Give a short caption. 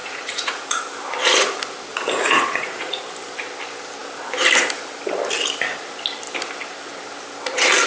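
Wooden spoon dipping and scraping in an earthenware pot of soup broth.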